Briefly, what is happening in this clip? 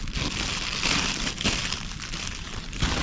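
A food wrapper crinkling as it is handled and opened for breakfast.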